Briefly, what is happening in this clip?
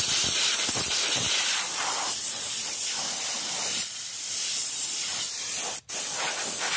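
A pressurized spray hissing steadily while a gas-powered RC truck's chassis is cleaned.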